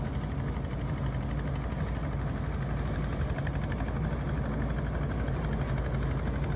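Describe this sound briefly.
Engine and cutting gear of a self-propelled grass-cutting machine running steadily as it drives through tall grass and cuts it. There is a constant low hum with an even noise over it.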